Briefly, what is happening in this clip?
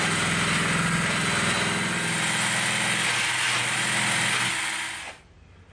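Cordless drill spinning a wire wheel brush against the painted steel side of a refrigerator cabinet, scrubbing off rust and paint to prepare it for body filler.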